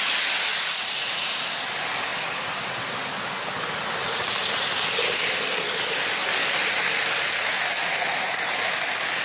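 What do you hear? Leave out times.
Lionel O-gauge model freight train running on FasTrack, a steady rolling noise of wheels on the track that grows a little louder as the cars pass close.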